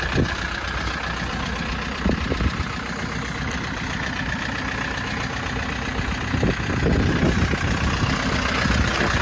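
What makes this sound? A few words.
truck engine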